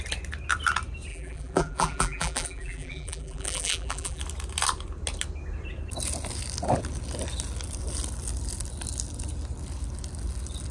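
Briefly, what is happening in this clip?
Hands mixing and kneading a mashed potato and minced meat cutlet mixture in a bowl, heard as scattered sharp clicks and taps that come in short clusters.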